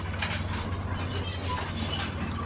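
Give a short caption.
Bulldozer at work: its diesel engine runs with a steady low drone while the steel crawler tracks squeal and clank continuously.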